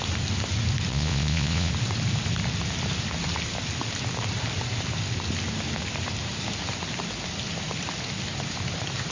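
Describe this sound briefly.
Steady light rain with scattered drips.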